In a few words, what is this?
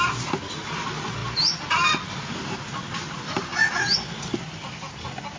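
chicken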